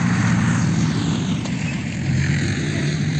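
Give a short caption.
Motorcycle engine running as the bike is ridden across rough ground.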